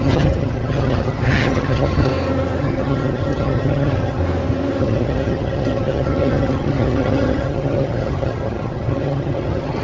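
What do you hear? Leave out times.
Many honeybees buzzing around an open hive in a steady, even hum, with a few sharp clicks and knocks over it.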